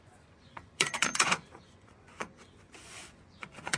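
A metal filter wrench clattering against the fuel-water separator's collar: a quick run of sharp metallic clanks about a second in, followed by a couple of single clicks.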